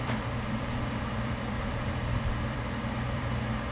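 Steady electric fan running: a constant low hum under an even rush of air.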